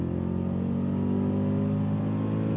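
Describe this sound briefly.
Jaguar XFR's supercharged 5.0-litre V8 on the move.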